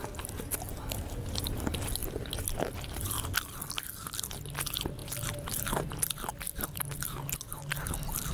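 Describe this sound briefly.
Close-miked chewing and biting of food, a dense, irregular run of sharp clicks and crunches in the mouth right at a lapel microphone.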